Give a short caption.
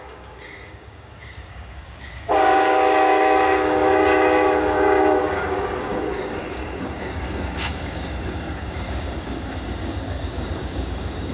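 Horn of an Amtrak P42DC diesel locomotive leading a passenger train.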